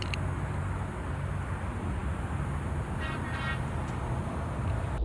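Steady low rumble of outdoor background noise with no speech, with a faint, brief high tone about three seconds in.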